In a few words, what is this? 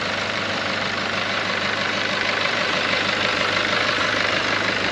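car engine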